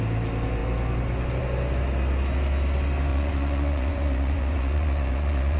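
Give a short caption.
Tractor engine running steadily under way, heard from inside the cab.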